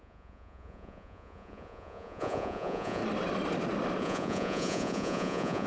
Sound effects > Vehicles
250617 173045 FR Tram passing by
Tram / short train passing by. (Take 3) Tramway passing from left to right, between Brimborion station and Musée de Sèvres station, on the T2 line, travelling through the western suburbs of Paris, France. In the background, traffic from the surrounding city. Recorded in June 2025 with a Zoom H5studio (built-in XY microphones). Fade in/out applied in Audacity.